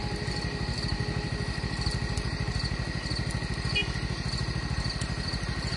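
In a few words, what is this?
insect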